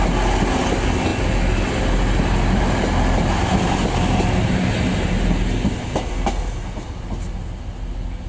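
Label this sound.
train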